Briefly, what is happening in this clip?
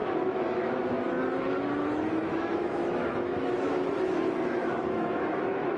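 Endurance racing superbike engines revving hard, several at once, their pitch climbing through each gear and dropping back at shifts and on braking as the bikes race past.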